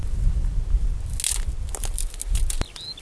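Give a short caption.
Small kindling fire of dry twigs crackling.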